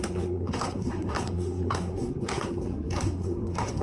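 Pepper grinder being twisted over raw chicken thighs, a short crunchy click with each turn, roughly one to two a second, over a steady low hum.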